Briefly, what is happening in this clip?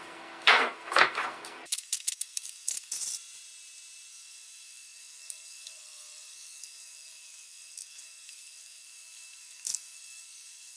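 Wooden chair-seat slats scraping and knocking on a workbench.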